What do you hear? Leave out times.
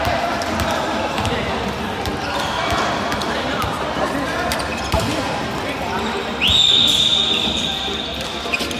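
A volleyball being struck and bouncing on a hard sports-hall floor, with sharp knocks throughout and players' shouted calls echoing around the large hall.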